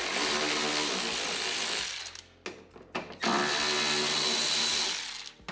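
Milwaukee cordless ratchet with a 10 mm socket running in two bursts of about two seconds each, backing out the bolts that hold the inner fender liner. A few short clicks near the end.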